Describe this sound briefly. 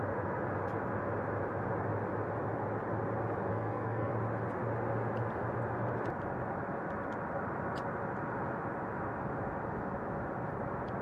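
Distant military jet engines running on the airfield.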